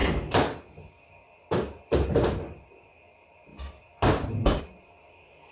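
Kitchen doors being opened and shut: a run of sharp knocks and bumps in three clusters, at the start, about two seconds in, and a little after four seconds.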